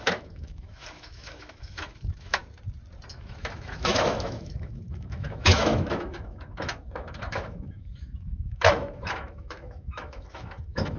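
Steel tailgate of a pickup truck being raised and banged shut, then its latches rattled and clanked as they are fastened: a run of metal knocks and rattles, the loudest a single bang about five and a half seconds in.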